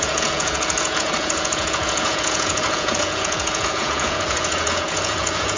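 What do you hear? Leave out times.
Bernina Q24 longarm quilting machine running at a steady speed, stitching free-motion quilting with a constant mechanical hum.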